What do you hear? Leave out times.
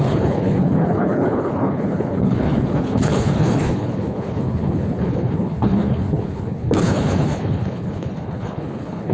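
Several sharp booms of missiles exploding in the sky.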